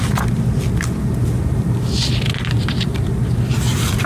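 Pages of a large paperback picture book being turned by hand: a few soft paper rustles and light taps, over a low steady hum.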